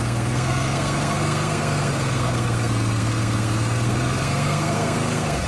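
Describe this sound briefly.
Motorcycle engine revved up from idle.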